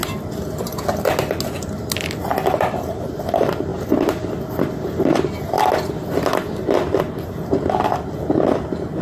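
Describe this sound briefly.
A person biting and chewing pieces of a fired terracotta clay pot.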